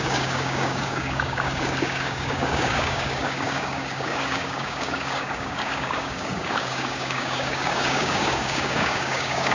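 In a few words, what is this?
wind and water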